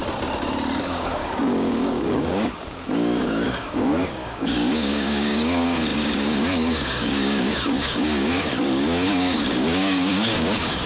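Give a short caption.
Dirt bike engine revving up and down as the rider works the throttle. The pitch keeps rising and falling, with frequent brief drops as the throttle is rolled off.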